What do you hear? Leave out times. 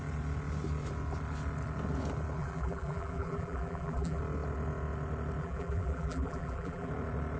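Steady low mechanical hum, even throughout, with a few faint clicks.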